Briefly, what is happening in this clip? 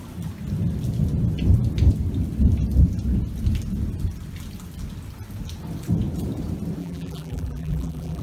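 Heavy rain falling on a screened pool enclosure and into the pool.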